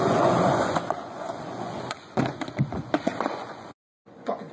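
Skateboard wheels rolling on concrete, then a run of sharp clacks and knocks as the board and rider hit a wooden box ledge in a fall.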